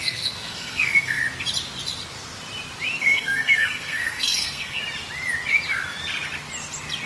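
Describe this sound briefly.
A chorus of several songbirds chirping and singing in quick, overlapping phrases.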